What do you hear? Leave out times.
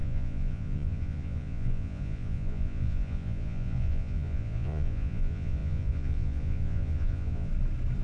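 Jeep engines running low and steady as the vehicles crawl along a muddy trail.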